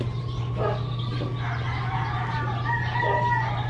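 A bird's long drawn-out call starting about halfway through and strongest near the end, over a steady low hum, with a couple of light knocks in the first second.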